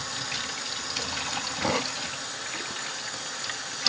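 Kitchen tap running steadily, with a short knock near the end.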